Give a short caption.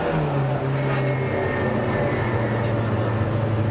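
Opel Kadett GT/E rally car's four-cylinder engine heard from inside the cabin, under way on a stage.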